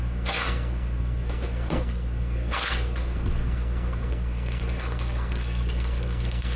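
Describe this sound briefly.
Hands unwrapping a sealed trading-card box: cellophane crinkling, with cardboard and paper pack wrappers being torn open, in a run of short sharp crackles and rips over a steady low hum.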